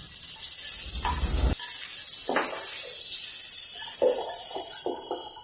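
A lump of butter sizzling as it melts in a hot pan, with a steady hiss that fades out near the end.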